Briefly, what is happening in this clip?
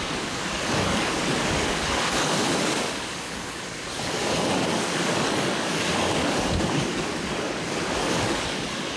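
Small sea waves breaking and washing up a sandy beach.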